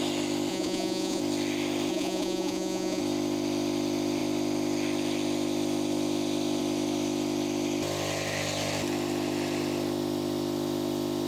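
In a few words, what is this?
hot air station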